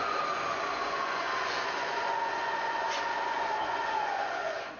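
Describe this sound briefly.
Bridgeport milling machine's variable-speed head running with a whine that slowly falls in pitch.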